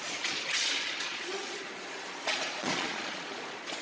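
Ice hockey play: a few sharp clacks of sticks and puck, and a heavier thud about three seconds in, typical of a puck or player hitting the boards.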